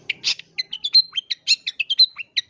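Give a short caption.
Long-tailed shrike singing vigorously.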